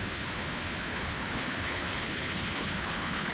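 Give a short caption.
Heavy typhoon rain.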